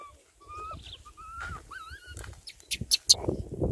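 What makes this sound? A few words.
animal calls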